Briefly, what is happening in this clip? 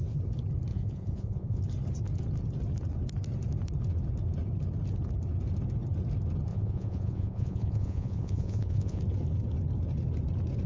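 Steady low rumble of a car driving along a city street, heard from inside the cabin: engine and tyre noise with no gear changes or sudden events.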